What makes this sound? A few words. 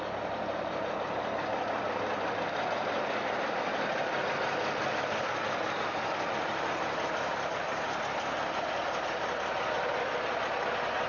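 diesel engine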